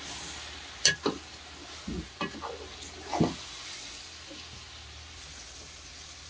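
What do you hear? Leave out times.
Julienned carrots and meat frying in hot oil in a large metal pot, sizzling steadily, while a metal ladle stirs them with knocks and scrapes against the pot.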